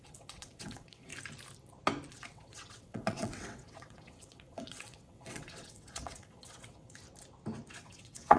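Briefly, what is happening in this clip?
Wooden spatula stirring and mashing soft boiled sweet potato chunks in a nonstick saucepan: soft squishing with irregular sharp knocks of the spatula against the pan.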